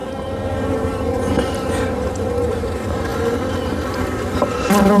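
Honeybees buzzing around an open hive during a package install, a steady hum, with a louder buzz for about half a second near the end. A light tap on the hive's wooden top bars about one and a half seconds in.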